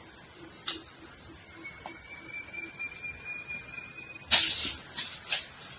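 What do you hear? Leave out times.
Steady high-pitched chorus of tropical forest insects.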